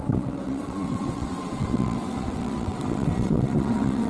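Comeng electric suburban train pulling into the station, its motors humming at a steady pitch that falls slowly as it slows to stop. Wheels knock and clatter over the rails, growing louder as it nears.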